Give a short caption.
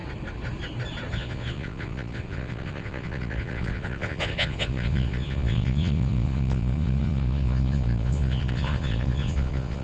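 Chow chow puppies panting quickly and rhythmically, out of breath after playing.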